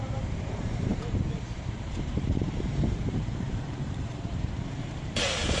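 Low, uneven rumble of street traffic and idling vehicles. Near the end it cuts suddenly to a chainsaw running, its pitch rising as it revs up.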